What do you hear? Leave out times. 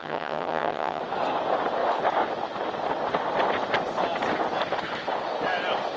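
Wind rushing over the microphone and road noise while riding a bicycle, with scattered faint clicks.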